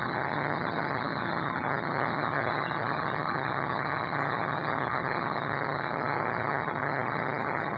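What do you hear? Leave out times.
Aquarium pump running: a steady low hum under a continuous rushing hiss, unchanging throughout.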